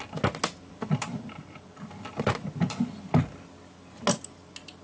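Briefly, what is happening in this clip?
Scattered sharp metallic clicks and knocks from a single-stage reloading press and its seating die as a 224 Valkyrie round is set in, a bullet seated and the round taken out.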